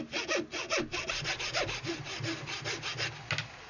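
A thin hand saw blade worked back and forth across the wood of a dovetail joint in quick, short strokes, about three a second. The strokes stop with a single click just before three and a half seconds in.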